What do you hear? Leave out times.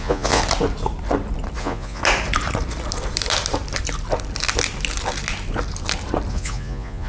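A person chewing boiled pork intestines close to the microphone: irregular short wet mouth clicks and bites with pauses between them.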